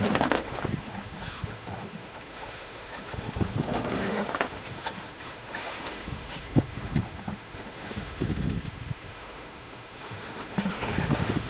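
Sea water washing and slapping against a small boat's hull in choppy water, swelling and easing, with a few sharp clicks and knocks scattered through.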